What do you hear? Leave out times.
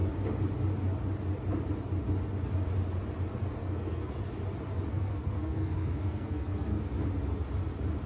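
MTR M-Train heard from inside a car, a steady rumble of wheels and running gear with a low hum, as the train runs from a tunnel alongside a station platform.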